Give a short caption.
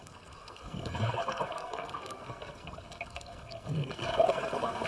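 Underwater sound of a scuba diver breathing through a regulator.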